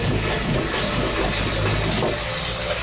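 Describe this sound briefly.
Water running steadily from a kitchen tap into a pot of rinsed pearl barley, filling it for soup.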